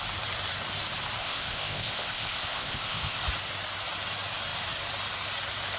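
Hot oil sizzling steadily in a frying pan as battered chicken-and-potato bites fry in it, with a brief low thump about three and a half seconds in.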